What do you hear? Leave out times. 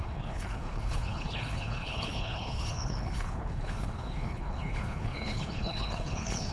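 Steady low rumble of wind and road noise from a slow bike ride along a dirt track. Birds chirp in short, quick repeated phrases several times over it, and there are faint scattered knocks.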